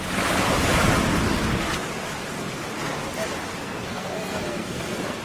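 Small waves breaking and washing up a shingle beach, with a louder surge about half a second in, and wind buffeting the microphone.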